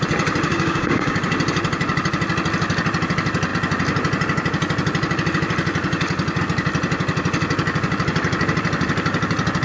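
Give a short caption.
Small outrigger boat's engine running steadily at trolling speed, an even chugging rhythm.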